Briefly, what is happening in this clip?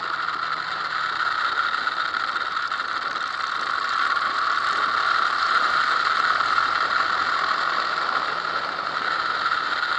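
Motorcycle on the move: a steady rush of wind and road noise on the microphone, with the engine's hum faint underneath, swelling and easing a little with speed.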